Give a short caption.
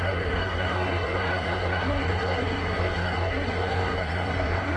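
EMD GT26CW-2-based NGT26CW-3 diesel-electric locomotive standing with its V16 two-stroke diesel engine running at idle.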